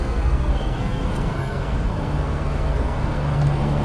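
BMW S1000RR's inline-four engine idling steadily with a low rumble.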